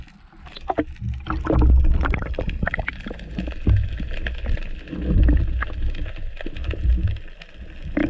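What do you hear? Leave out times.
Seawater sloshing and gurgling around a camera as it dips in and out of the surface, with irregular knocks and splashes and swells of muffled underwater noise.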